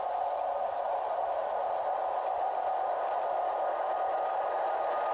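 An EP1M electric locomotive hauling a passenger train approaches. It makes a steady, even running noise with no distinct wheel beats.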